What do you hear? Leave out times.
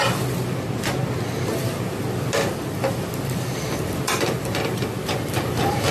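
Chapati frying in a little oil on a tawa, sizzling steadily, while a flat metal spatula presses and scrapes it against the pan in irregular taps and scrapes.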